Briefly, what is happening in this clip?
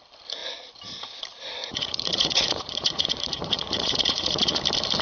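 Mountain bike rattling and clattering over a forest dirt trail, picked up by a camera mounted on the rider or bike, with many sharp knocks and clicks.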